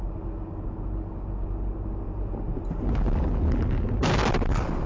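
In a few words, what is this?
car crash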